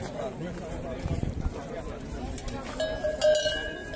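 Large hanging metal cowbells (chocalhos) struck by hand about three seconds in, ringing on with a steady tone, with a louder clang about half a second after the first.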